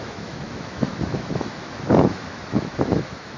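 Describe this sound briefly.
Wind buffeting the microphone in irregular gusts over a steady wash of surf.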